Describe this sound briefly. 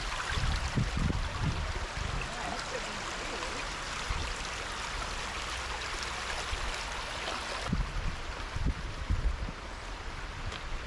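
Creek water rushing steadily, with gusts of wind buffeting the microphone several times.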